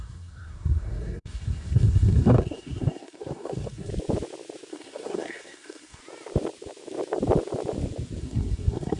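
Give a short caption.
Indistinct voices of people talking, off-microphone.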